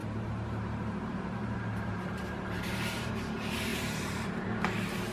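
A sheet of origami paper rustling and sliding on the table as it is folded into a triangle and creased, in two brushing stretches a little past the middle and a short tick near the end. A steady low hum runs underneath.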